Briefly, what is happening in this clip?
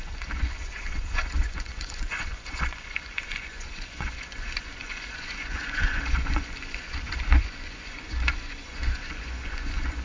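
Mountain bike riding down a rocky dirt singletrack: wind rumbling on the helmet camera's microphone.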